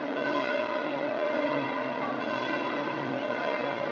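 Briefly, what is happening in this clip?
Church bells of St. Peter's Basilica pealing.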